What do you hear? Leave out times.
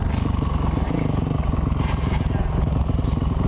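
Honda CRF450 dirt bike's single-cylinder four-stroke engine running under throttle while riding, the revs rising and falling.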